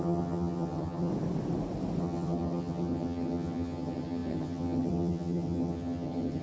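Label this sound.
thunder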